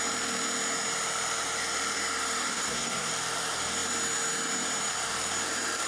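Dual-action polisher with a black foam finishing pad running steadily at one speed on a painted bumper, a steady high whine over the motor's hum. This is the refining stage, polishing away the haze left by a microfiber cutting pad.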